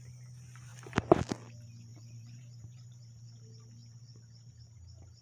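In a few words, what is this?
insects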